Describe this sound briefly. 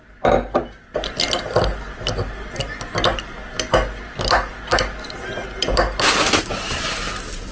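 A spoon clinking and scraping against a ceramic mug while stirring chocolate pieces into liquid.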